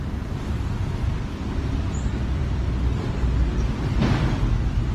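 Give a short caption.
Steady outdoor background noise, a low rumble like distant road traffic.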